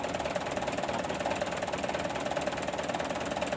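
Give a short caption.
Mitsubishi Canter truck's diesel engine idling steadily.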